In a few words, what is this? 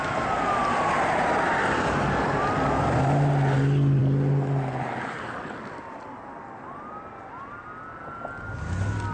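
siren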